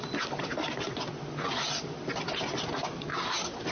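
A metal spoon stirring thick, creamy macaroni and cheese in a pot, giving soft wet squelches about twice a second.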